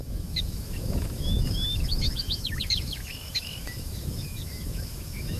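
Wild birds chirping in quick, short calls over a low rumble of wind on the microphone, with a faint steady high buzz behind them.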